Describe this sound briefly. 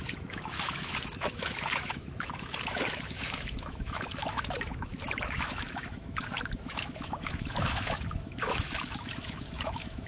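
Hands and bare feet splashing and sloshing through shallow muddy water and grass, groping for fish, in irregular bursts over a steady low rumble.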